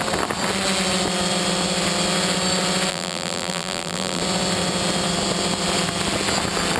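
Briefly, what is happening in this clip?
DJI Phantom quadcopter's electric motors and propellers running in flight, heard close up from the camera on the drone: a steady buzzing whine whose pitch steps up and down several times as the motors change speed.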